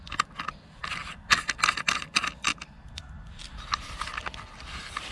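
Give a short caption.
Rustling and crackling of dry leaves on the forest floor in irregular bursts with sharp clicks, along with handling of the camera as it is moved back from the fire, over a steady low rumble.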